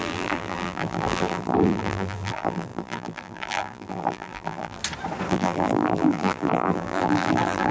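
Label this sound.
hand tools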